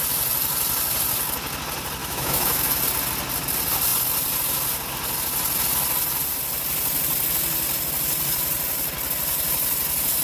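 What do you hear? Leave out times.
Homemade log bandsaw mill running steadily, its drive engine pulsing evenly, as the blade saws through a teak or acacia log.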